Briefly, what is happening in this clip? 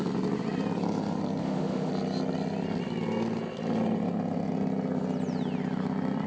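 Electric motor and gear drivetrain of a Traxxas TRX-4 RC crawler whining as it crawls, the pitch rising and falling with the throttle.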